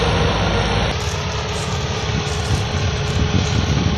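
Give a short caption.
Diesel engine of a Fortschritt E 514 combine harvester running close by.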